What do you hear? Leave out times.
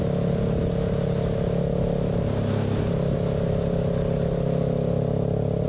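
Motorcycle engine running steadily at cruising speed, mixed with wind and road noise.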